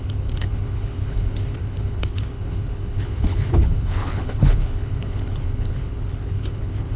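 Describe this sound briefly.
Light metallic clicks and scrapes of an improvised pick working inside the keyhole of Peerless handcuffs, picking the main lock, over a steady low hum.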